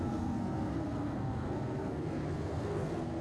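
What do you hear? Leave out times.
Several dirt-track Street Stock race cars running at race pace, loud and continuous. The engine notes keep rising and falling in pitch as the cars accelerate and lift around the track.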